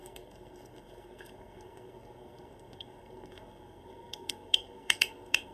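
Small plastic clicks and snaps of a Transformers action figure's parts being moved and tabbed into place while it is transformed, a few scattered at first and several sharper clicks near the end.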